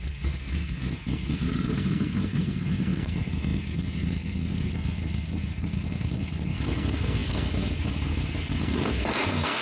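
V8 engine of a 1955 Chevrolet sedan delivery running at a loud idle after an engine swap, revved up and back down once about eight and a half seconds in.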